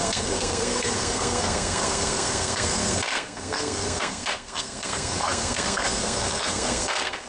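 Scattered metal clicks and clinks of a hand tool working the cylinder-head screws out of an Evinrude/Johnson 60-degree V6 outboard powerhead, with two short hissing bursts, one about three seconds in and one near the end.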